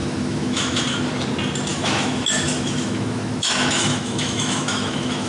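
A few small clicks and metallic clinks, the two loudest about two and a half and three and a half seconds in, each with a brief high ring, over a faint steady room hum.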